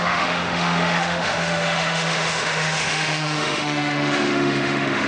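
Supermarine Spitfire's piston engine running steadily during a low flypast. The note falls in pitch about halfway through as the aircraft goes past.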